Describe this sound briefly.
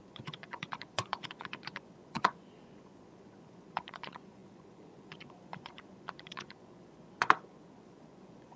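Computer keyboard keys being typed in short irregular bursts of clicks.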